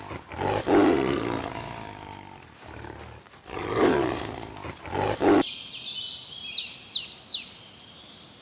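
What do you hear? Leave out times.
Male domestic turkey gobbling.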